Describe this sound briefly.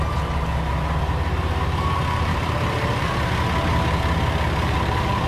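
Diesel engine of a JR Sakai Line KiHa 40-series railcar running steadily: an even low hum with a thin steady whine above it.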